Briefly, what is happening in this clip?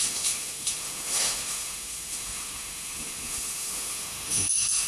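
Scattered soft footsteps, scuffs and clicks of a person and a beagle walking on a tiled floor, over a faint steady hiss.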